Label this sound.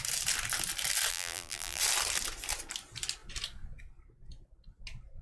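foil wrapper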